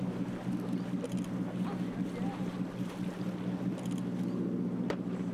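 A boat's engine runs steadily with a low drone, under wind and water noise. There is a single sharp click about four and a half seconds in.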